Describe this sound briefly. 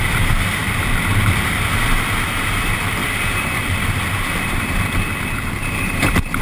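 Carrilana, an engineless gravity racing cart, speeding downhill: wind buffets the microphone over the steady rumble of its wheels on asphalt.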